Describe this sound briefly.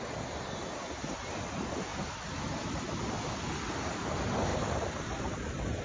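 Sea surf breaking and washing on the shore, mixed with wind buffeting the microphone.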